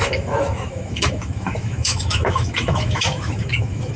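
Close-up eating sounds of oysters eaten by hand: scattered sharp clicks and smacks of oyster shells being handled and of mouths chewing and sucking, over a steady low hum.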